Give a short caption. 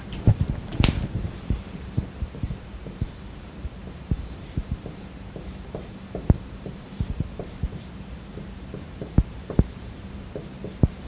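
Dry-erase marker writing on a whiteboard: irregular taps of the tip against the board and short high squeaks of the strokes, over a faint steady hum.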